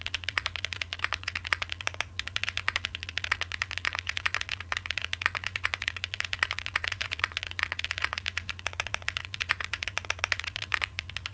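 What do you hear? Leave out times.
Continuous fast typing on a Graystudio Space 80 Apollo mechanical keyboard fitted with lubed Holy Boba tactile switches, an FR4 plate and GMK keycaps. The keystrokes come in a dense, even run of clacks, with a couple of brief pauses.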